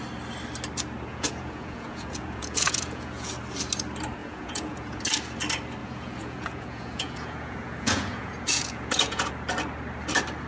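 Scattered metallic clicks and taps as a solenoid valve and its stainless-steel tube fittings are handled and fitted back into place, the sharpest knock about five seconds in and a cluster of clicks near the end, over a steady low hum.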